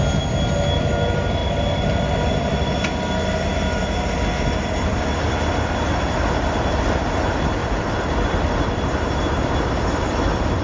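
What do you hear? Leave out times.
Diesel-electric locomotive running with a steady low rumble as it moves through the station.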